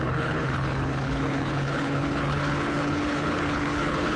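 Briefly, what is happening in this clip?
Front-wheel-drive sport compact race car's engine running steadily under load, loud inside the cockpit over road and wind noise.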